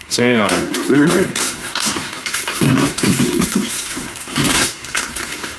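Plastic comic-book bags crackling, with light taps as bagged comics are handled and laid on a table.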